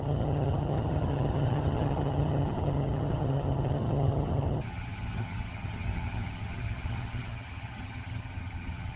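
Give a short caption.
Engine of a Revo weight-shift trike aircraft running steadily in flight, with wind noise in the microphone. The sound changes abruptly several times, at cuts between camera clips.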